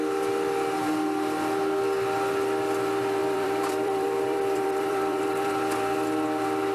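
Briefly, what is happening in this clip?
Riding lawn mower with a rear collection hopper running steadily under way: a constant engine drone with a steady whine of several held tones over it.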